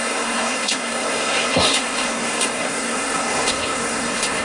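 Steady electric hum from the airbrush painting equipment in a hobby spray booth, with a few faint ticks.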